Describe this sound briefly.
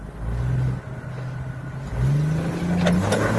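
Lifted Jeep Cherokee XJ's engine revving in surges as it crawls up a rocky step.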